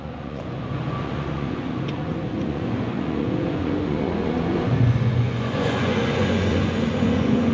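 A motor vehicle's engine passing close by, growing steadily louder over several seconds and loudest in the last few seconds.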